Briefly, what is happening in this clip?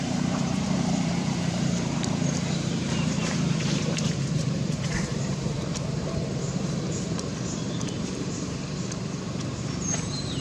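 A motor vehicle's engine running steadily, a constant low rumble, with a few short high calls over it.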